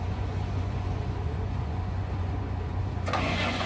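A low engine hum, then about three seconds in a new electric starter motor suddenly begins cranking a wheel loader's diesel engine, loud and continuing.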